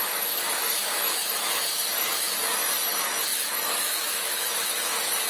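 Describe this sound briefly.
Household vacuum cleaner (hoover) running steadily, its nozzle being passed over a cat's fur.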